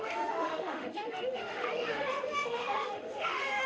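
A group of children chattering and talking over one another, a steady hubbub of many voices at once.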